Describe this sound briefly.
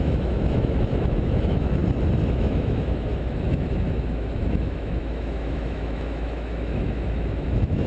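Car driving on a paved road, heard from a camera mounted on its bonnet: a steady low rumble with wind buffeting the microphone, rising and falling a little.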